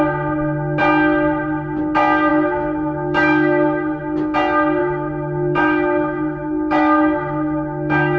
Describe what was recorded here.
La Bouille bell recorded just before eight o'clock. It's a beautiful bell for a small village.